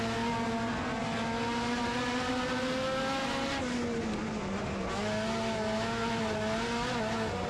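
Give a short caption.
Front-wheel-drive dirt-track race car's engine heard from inside the cockpit.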